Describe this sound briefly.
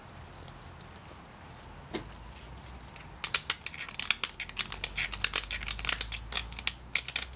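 Flint blade being worked with a copper-tipped pressure flaker while held in a leather pad. A single sharp click comes first.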